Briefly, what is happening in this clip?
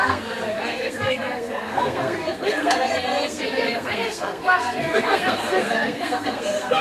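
A roomful of people talking at once in overlapping conversations.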